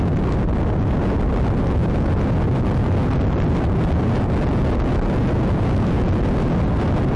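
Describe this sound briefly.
Loud, steady wind roar buffeting the microphone of a camera on a bicycle moving at speed.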